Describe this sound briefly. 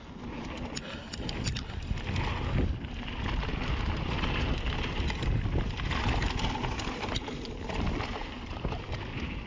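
Mountain bike riding fast down a rough trail: wind rushing over the action camera's microphone, tyre noise, and frequent rattling clicks and knocks from the full-suspension bike over rough ground.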